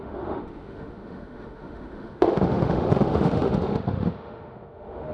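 An A-10 Thunderbolt II's GAU-8 Avenger 30 mm rotary cannon firing one burst: a sudden ripping 'BRRRT' about two seconds in, lasting under two seconds. A short steady pitched hum follows near the end.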